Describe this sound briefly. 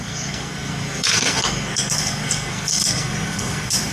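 Metal spatula scraping and knocking against a steel wok as stir-fried greens and meat are scooped out into a bowl: irregular scrapes and clanks.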